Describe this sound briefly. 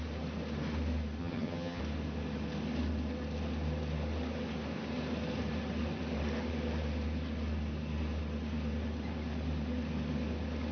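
Twin Mercury Verado 250 hp V8 outboards running steadily at trolling speed, a low, even drone.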